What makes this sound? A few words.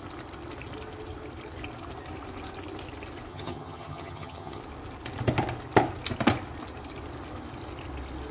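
simmering stew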